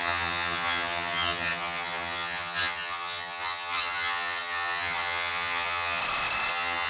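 Radio-controlled car's motor and gears whining loudly, heard from a camera on the car. The whine rises and falls in pitch with its speed, dipping about midway, over a steady rough hiss of its wheels running on concrete sidewalk.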